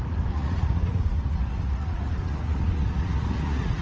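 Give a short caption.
Busy street ambience: a steady low rumble of passing traffic with indistinct voices mixed in.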